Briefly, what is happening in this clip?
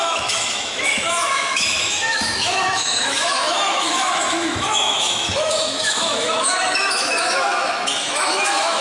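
Basketball game in a gym: a basketball bouncing on the hardwood court under a steady background of crowd and player voices, echoing in the hall.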